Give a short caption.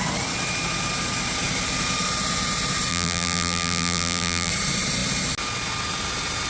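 Automatic abrasive belt grinder with its conveyor feed running steadily: an electric-motor hum with a steady high whine over the noise of the moving belt.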